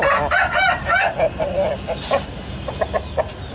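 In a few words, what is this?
rooster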